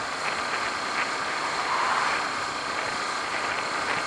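Steady rush of wind and engine noise from a Honda CBF125 motorcycle being ridden along a road.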